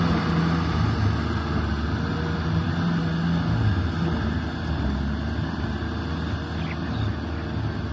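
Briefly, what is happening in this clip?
Kubota M6040SU tractor's four-cylinder diesel engine running under load as it pulls a rotavator churning through wet paddy mud.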